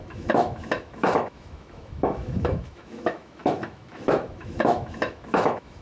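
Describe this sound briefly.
A knife cutting thin wooden strips into skewers against a wooden bench.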